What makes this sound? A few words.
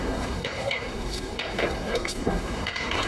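eggshell peeling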